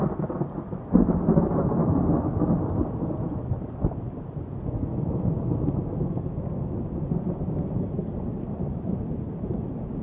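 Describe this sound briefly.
Thunder.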